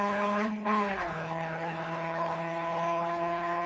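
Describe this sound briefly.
Race car engine heard from inside the cockpit under full throttle, its note rising steadily through each gear.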